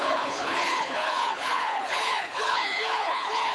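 A crowd of protesters shouting and yelling over one another, many raised voices at once, in a confrontation with riot police.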